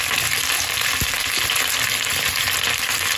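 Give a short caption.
Cauliflower florets frying in hot oil in a kadhai: a steady, dense sizzle and crackle.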